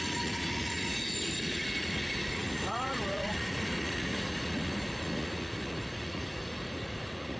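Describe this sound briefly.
A mixed freight train's cars rolling past at close range.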